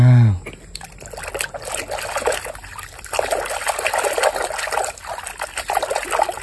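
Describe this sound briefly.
A hand swishing and splashing in a basin of muddy water as mud-caked toy vehicles are washed.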